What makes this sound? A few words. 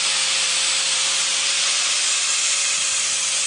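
angle grinder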